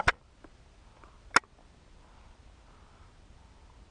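Close handling noises as a freshly landed largemouth bass is grabbed on a rocky bank: two quick sharp clicks near the start and a single sharp snap about one and a half seconds in, over a quiet outdoor background.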